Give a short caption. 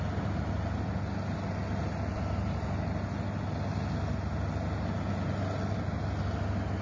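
Farm machine's engine running with a steady low drone.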